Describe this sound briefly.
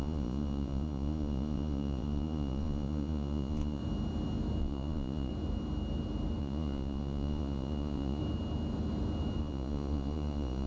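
Boeing 737-500's CFM56 turbofan engines heard inside the cabin during the climb after takeoff: a steady low drone with a thin high whine over it.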